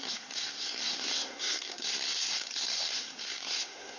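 Ink-soaked string being pulled out from between a folded sheet of paper pressed flat under a hand: a rubbing scrape of string against paper in uneven strokes, which stops shortly before the end.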